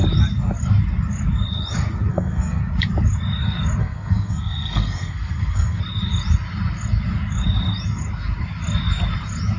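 Forest insects chirping: a short high chirp repeating every second or so over faster, fainter high ticking, with a steady low rumble underneath and one sharp click about three seconds in.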